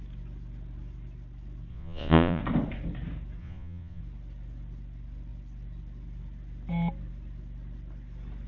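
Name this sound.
camera handling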